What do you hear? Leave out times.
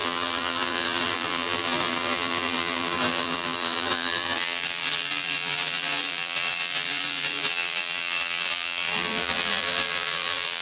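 Power tools cutting stone, beginning with an angle grinder running through a block with a steady high whine.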